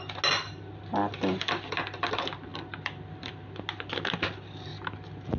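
Quick, irregular clicking and tapping as a block of butter is worked out of its wrapper into a mixing bowl of sugar, with one sharper knock near the end.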